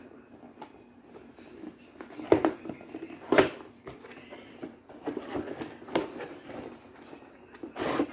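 Cardboard product box being handled and opened by hand: scattered sharp taps and clicks of the box, the loudest two about two and a half and three and a half seconds in, and a papery rustle near the end.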